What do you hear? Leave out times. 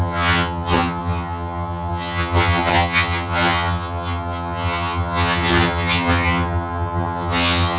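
Close-up handling sounds.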